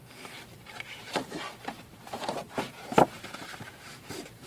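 Cardstock being folded over along its score lines by hand: scattered light taps and paper rustles, the sharpest tap about three seconds in.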